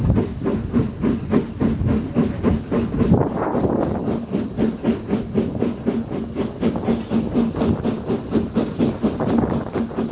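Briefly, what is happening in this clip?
BR Standard Class 9F steam locomotive 92203 running under steam: a steady train of rapid exhaust beats with hiss from the engine, mixed with the rumble and clatter of coach wheels on the rails, heard from an open coach window just behind the tender.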